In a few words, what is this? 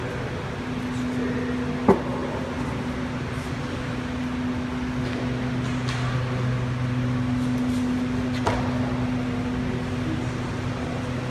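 mechanical hum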